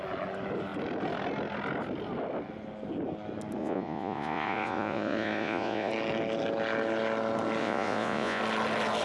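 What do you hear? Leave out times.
MD 500 light helicopter's turboshaft engine and rotors running hard through an aerobatic display, with the pitch sliding down and back up as it passes and turns.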